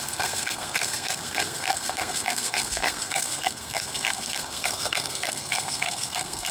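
Pepper mill being twisted by hand, grinding peppercorns: an uneven run of short clicks, several a second.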